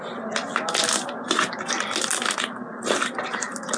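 Homemade slime being squeezed and worked by hand, giving faint, irregular crackling clicks.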